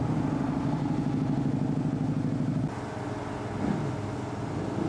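V-twin drag motorcycle engine running steadily on its pit stand with a fast pulsing beat. The sound changes abruptly about three seconds in.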